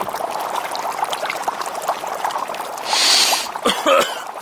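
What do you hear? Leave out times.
Liquid pouring and trickling steadily in lab glassware for most of the time.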